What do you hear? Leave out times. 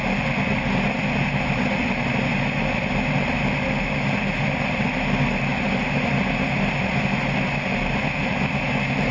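Single-engine propeller plane's engine and propeller running steadily in cruise, a constant drone with rushing air, heard from a camera mounted outside on the airframe.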